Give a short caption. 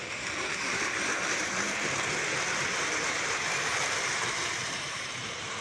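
O-gauge three-rail model freight train rolling past close by, its metal wheels making a loud, steady rolling noise on the track.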